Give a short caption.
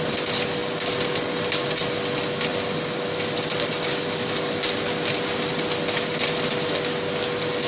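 Baghrir batter cooking in a hot buttered frying pan: faint sizzling with many tiny irregular crackles and pops as bubbles rise and burst into holes on the surface, the sign that the crepe is cooking through. A faint steady hum sits underneath.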